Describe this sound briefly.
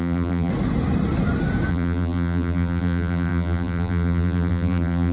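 Airbus A320-214's CFM56-5B4/P turbofans spooling up to takeoff thrust, heard inside the cabin over the wing.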